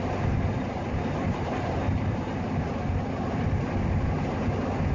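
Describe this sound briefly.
Steady rumble of a pickup truck driving down the road, heard from inside the cab: engine, tyre and wind noise with a low hum.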